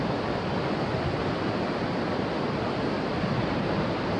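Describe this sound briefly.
Fast glacier-fed creek rushing over rocks as loud, steady whitewater.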